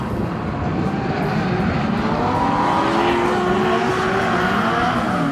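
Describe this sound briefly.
Drift cars sliding through the course: high-revving engines rising and falling in pitch as the throttle is worked, with tyres squealing and skidding. It swells in three main surges as the cars come through.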